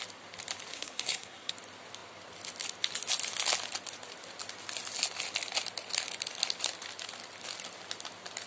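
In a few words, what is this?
plastic wrapper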